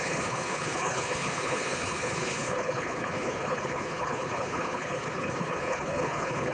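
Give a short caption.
Steel scissor blade being ground on a large power-driven grinding wheel: a steady grinding rasp over the machine's running hum.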